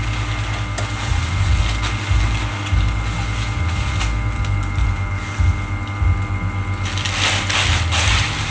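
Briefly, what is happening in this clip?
A machine running with a steady low hum and steady tones.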